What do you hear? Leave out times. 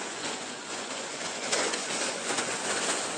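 Ocean surf.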